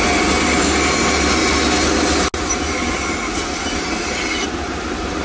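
Harvey C14 bandsaw running without load, a steady motor hum and blade whir, as a wood blank is lined up against the fence before the cut. The sound drops out for an instant about two and a half seconds in.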